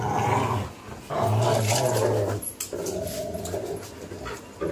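Rottweiler growling in about four long, rough stretches with short breaks between them, while it bites and tugs on a rope.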